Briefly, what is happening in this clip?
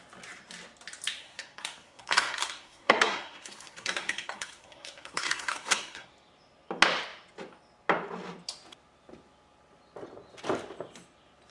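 New brake pads being worked out of their plastic blister packaging by hand.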